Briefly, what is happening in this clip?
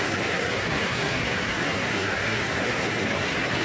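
Steady rush of water pouring through a dam's tailrace: an even, unbroken hiss.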